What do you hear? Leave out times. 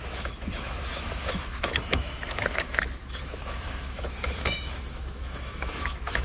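Irregular clicking and rattling as a light bulb is worked at in a broken lamp socket, over a steady low hum.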